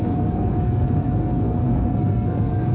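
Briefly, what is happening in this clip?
Cabin sound of an Avro RJ100 'Jumbolino' during its takeoff roll and climb-out. Its Lycoming LF507 turbofans run at takeoff power, a steady high whine over a deep, heavy rush of engine noise.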